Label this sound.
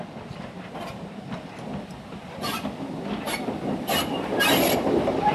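steam train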